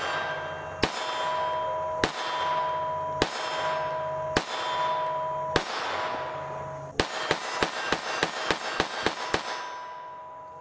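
Kel-Tec P17 .22 LR semi-automatic pistol firing: six shots a little over a second apart, then, about seven seconds in, a fast string of about a dozen shots at roughly five a second. A steady ringing tone hangs under the shots throughout.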